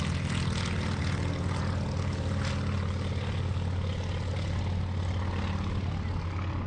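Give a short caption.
Yakovlev Yak-52TW's nine-cylinder M-14P radial engine running at low power as the propeller aircraft taxis, a steady low drone.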